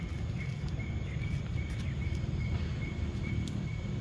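Outdoor background: a steady low rumble with a thin, high, evenly pulsing call running through it and a few faint clicks.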